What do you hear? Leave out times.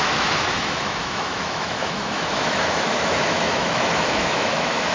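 Ocean surf breaking and washing up a sandy beach.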